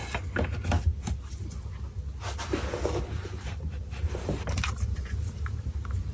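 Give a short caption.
Handling noise from a laptop being moved on a rubber work mat: scattered knocks and clicks and some rubbing as it is turned over.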